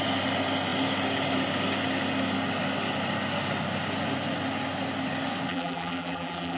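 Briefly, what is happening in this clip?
John Deere 4955 tractor's six-cylinder diesel engine running steadily while it pulls a loaded lime spreader.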